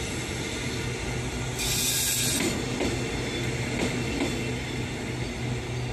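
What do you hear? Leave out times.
Passenger coaches of a departing train rolling past, wheels clicking over rail joints and points, with four short bursts of high-pitched wheel squeal over a steady low hum.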